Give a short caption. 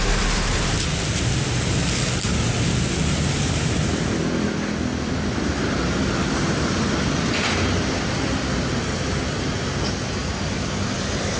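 Steady outdoor street noise of traffic on wet roads.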